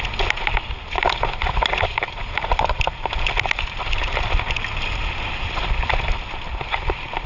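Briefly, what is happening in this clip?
Lapierre Spicy full-suspension mountain bike descending a rocky trail at speed: tyres rumbling and crunching over stones, with frequent knocks and rattles from the bike.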